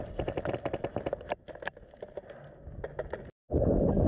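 Airsoft gunfire: a rapid series of sharp clicks and snaps that thins out, with two louder cracks partway through. After a brief dropout near the end, a loud steady rushing noise takes over.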